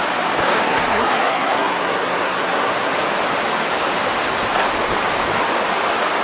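Small waterfall and stream cascading over rocks: a steady rush of running water.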